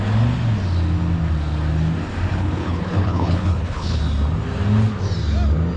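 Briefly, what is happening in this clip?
VW Touareg 5.0 V10 TDI diesel engine working hard under load up a steep, slippery mud bank, its pitch rising and falling again and again as the throttle is worked.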